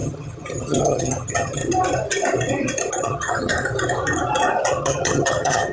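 A metal fork beating egg and sugar in a glass bowl: rapid, uneven clicking of the tines against the glass.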